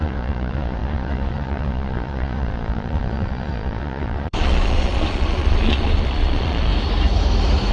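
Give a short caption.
English Electric-engined Class 50 diesel locomotive running with a steady heavy rumble and a faint high whistle.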